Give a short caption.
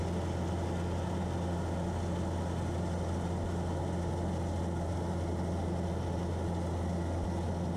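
Kubota combine harvester's diesel engine running steadily under load while the machine cuts rice, a loud constant low drone as heard from the operator's seat.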